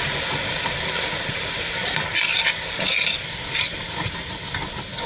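Diced onions, garlic and flour sizzling in olive oil in a pot while being stirred, with a utensil scraping against the pot several times from about two seconds in. The flour is being cooked into the oil as a roux.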